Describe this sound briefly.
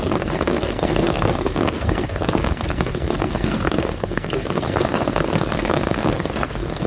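Rain mixed with small hailstones falling on leaves and paving: a steady, dense patter of fine ticks.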